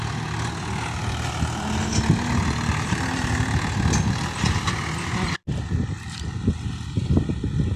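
Swaraj 843 XM tractor's diesel engine running under load while working the field. The sound breaks off for an instant about five and a half seconds in, then carries on.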